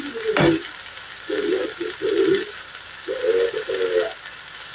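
A plastic spatula knocks sharply against the pan once, about half a second in, amid the soft scrape of dry rice being stirred. A dove coos in short, repeated low phrases.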